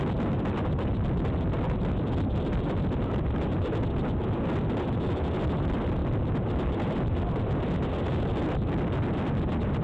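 Loud, steady wind noise on the microphone at the open window of a moving train, mixed with the train's running noise.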